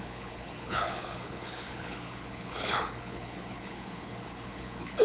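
A man's short, forceful breaths while he holds flexed muscle poses: three breaths about two seconds apart, the last one loudest, over a faint steady low hum.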